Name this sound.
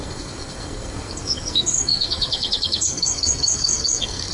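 bird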